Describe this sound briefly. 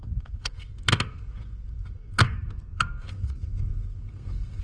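Irregular clicks, clinks and knocks of tools and metal parts being handled, over a low steady rumble.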